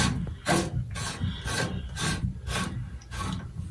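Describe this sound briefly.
A retaining nut being threaded by hand onto a Delta shower valve cartridge.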